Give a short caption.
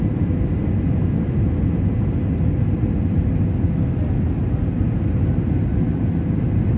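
Steady in-flight cabin noise of a jet airliner: a low, even roar of engines and rushing air, with a faint steady hum on top.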